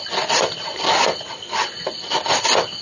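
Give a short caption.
Kitchen knife slicing a fresh bamboo shoot into thin slices on a chopping board: a string of short, sharp cuts and taps against the board.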